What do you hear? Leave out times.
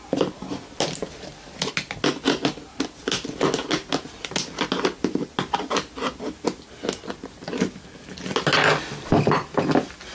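Irregular clicks, taps and short scrapes of a small metal hand tool working at the hard plastic base and fittings of a rolling suitcase's trolley-handle mount.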